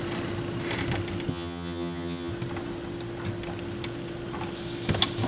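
Small clicks and rustles of wires being handled inside an open turntable chassis, over a steady faint hum, with a few sharper clicks near the end.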